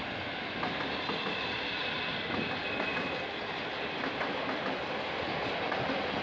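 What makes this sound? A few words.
freight train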